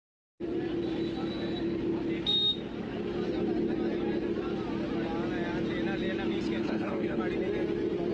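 Busy market street crowd chattering over the steady hum of an idling motorcycle engine, starting abruptly about half a second in. A brief high horn beep sounds about two and a half seconds in.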